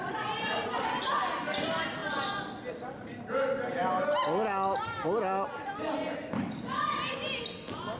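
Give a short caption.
Basketball bouncing on a hardwood gym floor amid indistinct calls from players and spectators, echoing in a large gymnasium.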